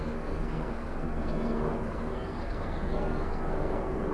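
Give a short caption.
A steady low mechanical hum, holding one even pitch, over outdoor background noise.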